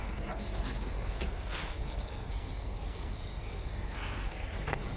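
Steps on a path covered in dry leaf litter, crackling and rustling with scattered small clicks, with a sharp loud click about half a second in.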